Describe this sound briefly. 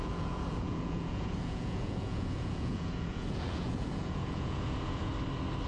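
Honda CB 250F Twister's single-cylinder engine running steadily at road speed, heard from the riding motorcycle under a steady rush of wind and road noise.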